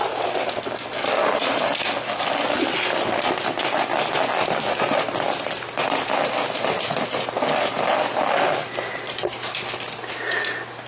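Toy poodle puppies moving about and playing: an irregular patter of many small clicks and scuffles.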